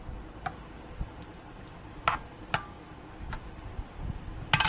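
A metal spoon clinking and scraping against a bowl while stirring thick henna paste: a few sharp, separate clicks, then a quick run of clicks near the end.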